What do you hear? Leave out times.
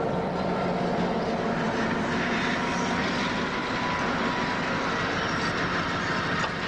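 A railroad snowplow pushed by diesel locomotives comes up and passes close by, clearing snow from the track.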